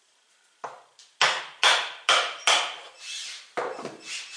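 Hammer tapping a screw into the red plastic tank of a Bauer shop vac, about ten sharp blows starting about half a second in, because the screw won't go in right.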